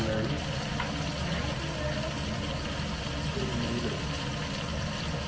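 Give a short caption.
Steak sizzling in frying pans on a gas hob, over a steady mechanical hum.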